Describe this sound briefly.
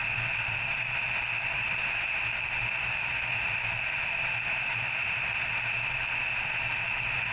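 Car driving at a steady cruising speed: an even rush of wind and road noise over a low, steady engine drone.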